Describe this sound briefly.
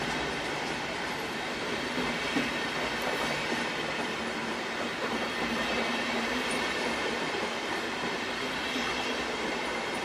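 A rake of DB InterCity passenger coaches rolling past on the track.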